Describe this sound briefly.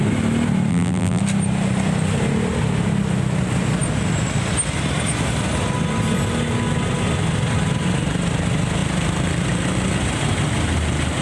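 Motorcycle running on the move.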